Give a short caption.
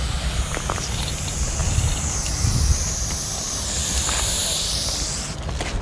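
Aerosol spray-paint can spraying silver chrome paint onto a wall.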